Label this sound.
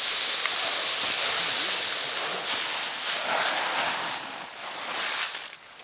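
wind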